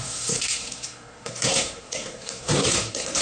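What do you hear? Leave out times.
Cardboard box and brown packing tape being torn and pulled apart by hand: irregular bursts of ripping and rustling, some sharp and loud, with quieter handling between them.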